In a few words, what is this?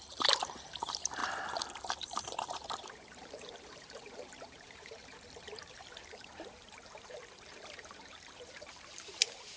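creek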